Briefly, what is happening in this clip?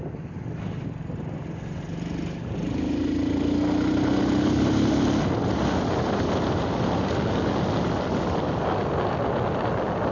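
A road vehicle under way: steady engine and road noise.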